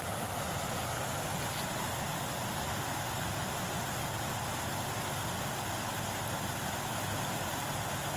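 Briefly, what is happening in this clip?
Shallow creek rapids rushing over rocks: a steady, even rush of water.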